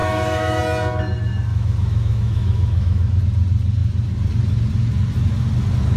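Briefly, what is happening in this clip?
BNSF freight diesel's air horn sounding the grade-crossing signal (long, long, short, long) as the train approaches, over the low rumble of its engines.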